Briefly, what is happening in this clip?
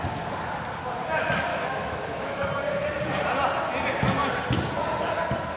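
Players' shouts and calls during a small-sided football match in a large indoor sports hall, with scattered thuds of the ball being kicked and bouncing on artificial turf.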